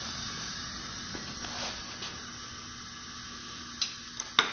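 Steady faint hiss with three short, sharp clicks about four seconds in, as hands and tools work on the valve train of a Pontiac 400 V8's cylinder head.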